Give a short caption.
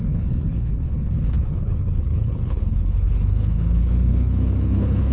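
The twin Lycoming O-540 piston engines of a Britten-Norman Islander running at low power, heard inside the cabin during rollout and taxi after landing.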